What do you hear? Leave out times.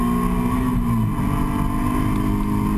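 Nissan 350Z's 3.5-litre V6, heard from inside the cabin, running hard on a race track.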